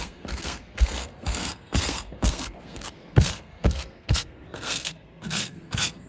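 Small red-handled wire brush scrubbing back and forth over old, dirty carpet pile, loosening embedded crud. About two rasping strokes a second, stopping shortly before the end.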